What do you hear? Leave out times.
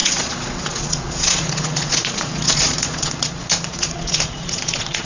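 A beaded necklace being handled.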